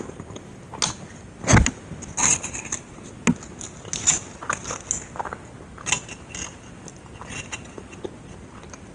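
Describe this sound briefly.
Someone chewing a hollow chocolate Easter egg: scattered soft mouth clicks and small crunches.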